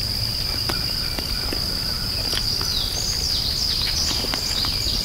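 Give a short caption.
Evening insect chorus.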